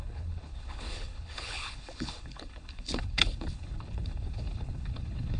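Water lapping against a plastic fishing kayak's hull on choppy water, with wind rumbling on the microphone, and a couple of sharp knocks about halfway through.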